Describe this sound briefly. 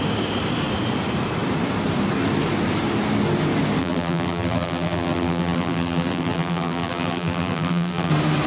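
Steady road traffic noise.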